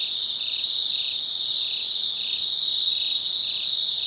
Unnamed Road, Haru, Kikuchi, Kumamoto, Japan - Mt. Aso Autumn Crickets
Autumn crickets heard while camping in a forrest.
熊本県, 日本